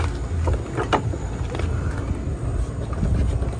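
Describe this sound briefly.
Footsteps on a concrete sidewalk, with scattered clicks and scrapes over a steady low rumble.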